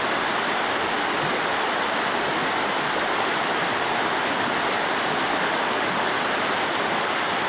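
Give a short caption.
Steady rushing of a flowing mountain stream, an even wash of water noise with no breaks.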